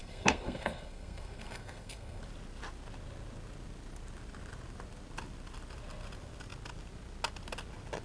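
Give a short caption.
Scissors snipping through paper backed with tissue paper, heard as scattered faint clicks.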